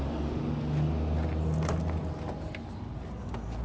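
A truck cab door latch clicks sharply about two seconds in as the door is opened, followed by a few lighter clicks. Under it runs a steady low engine hum.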